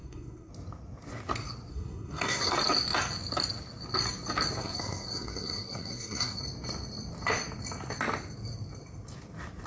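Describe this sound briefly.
Plastic balls rolling and clattering in the circular track under a round cardboard cat scratcher, knocked around by a kitten.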